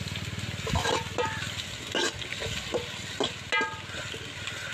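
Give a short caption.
Steel spoon clinking and scraping irregularly against an aluminium pan while sliced shallots and dried red chillies are stirred and fried, with a light sizzle underneath.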